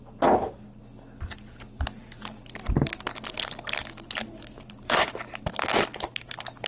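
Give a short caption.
Foil wrapper on a trading-card box crinkling and crackling in irregular bursts as it is pulled off and the packs are handled, with a few sharper snaps.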